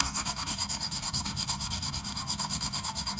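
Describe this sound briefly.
Rapid back-and-forth strokes of a diamond plate on a KME guided sharpener across a steel knife blade: a continuous scratchy rasping.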